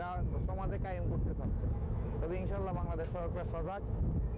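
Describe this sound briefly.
A man talking, with short pauses, over the steady low drone of a river vessel's engine.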